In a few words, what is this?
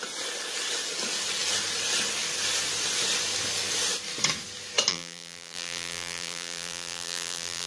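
frying vegetables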